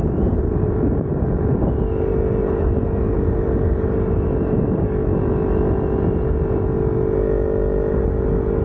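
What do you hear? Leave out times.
Kawasaki Ninja 250R's parallel-twin engine, fitted with new headers and exhaust, running at a high, nearly steady pitch while riding, over a dense low rumbling noise.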